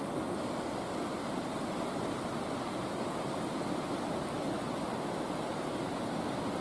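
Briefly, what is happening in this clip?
Whitewater rushing and splashing over boulders in an icy mountain stream: a steady, unbroken rush.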